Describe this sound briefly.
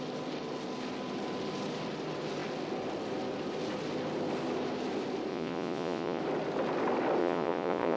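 Wagon tippler upturning a coal wagon: a steady machine hum with the rush of coal pouring out.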